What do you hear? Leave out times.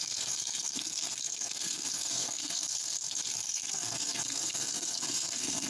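Kitchen sink faucet running steadily.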